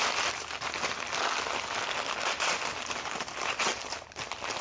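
Packing material being handled and pulled apart while parts are unpacked: irregular crinkling and rustling.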